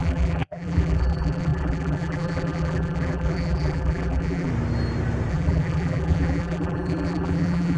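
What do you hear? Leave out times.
A river ferry's engine runs with a steady low drone under a wash of water and wind noise, heard from on deck.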